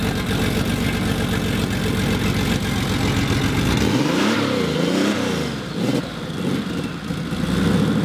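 Modified single-turbo Porsche 911's air-cooled flat-six idling with a deep, lumpy note at the exhaust. About halfway through the throttle is blipped twice, the revs rising and falling quickly each time, before it settles back to idle.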